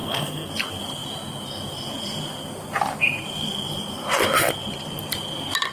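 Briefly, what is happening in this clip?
Wooden spoon knocking and scraping against a ceramic soup bowl, with a few sharper knocks.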